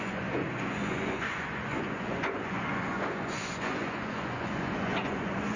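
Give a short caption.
Assembly-plant floor noise.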